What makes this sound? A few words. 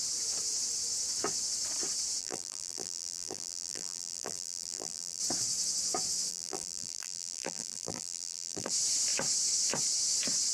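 knife chopping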